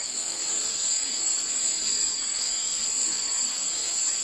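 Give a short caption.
Steady, high-pitched chorus of insects in two unbroken tones over a faint hiss.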